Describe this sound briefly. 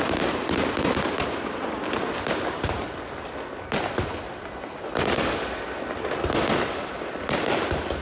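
Aerial fireworks exploding overhead in a dense, rapid barrage of bangs and crackles.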